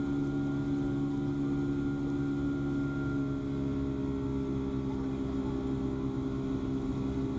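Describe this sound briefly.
Boeing 757-300 turbofan engines heard from inside the cabin during the climb after takeoff: a loud, steady drone with several hums and a higher whine.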